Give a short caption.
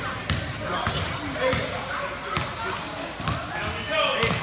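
Basketball being dribbled on a hardwood gym floor, thumps coming in runs.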